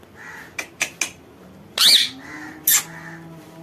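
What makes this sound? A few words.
parakeet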